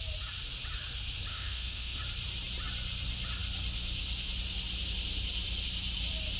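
Summer woodland ambience: a steady, high-pitched insect chorus, with a bird giving a short downward call a few times and a quick run of about six higher chirps in the first half. A low rumble runs underneath, and everything cuts off suddenly at the end.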